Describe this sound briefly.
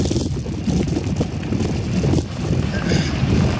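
Mountain bike rolling over a packed gravel trail: steady tyre rumble with small rattles and knocks from the bike, and wind buffeting the microphone.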